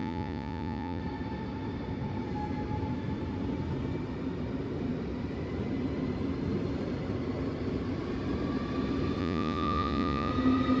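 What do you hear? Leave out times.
SBB ETR610 electric tilting train pulling out of the station.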